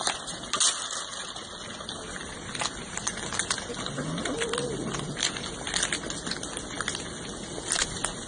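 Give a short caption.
A crowd of hungry cats meowing over one another, many rising and falling calls at once.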